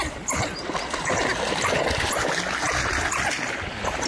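Water splashing as a young kudu swims and an African wild dog runs through the shallows, with short calls from the wild dogs.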